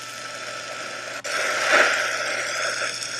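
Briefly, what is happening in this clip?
Sonified induction magnetometer data, geomagnetic field readings sped up into audible sound: a steady hiss with several short rising chirps and swells of scratchy noise. It is an unusual resonance that sounds a bit like Pc1 pulsations, but not really.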